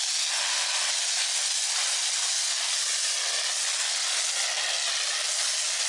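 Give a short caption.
Pressure washer with a foam cannon spraying a jet of soapy foam onto a vehicle, a steady hiss.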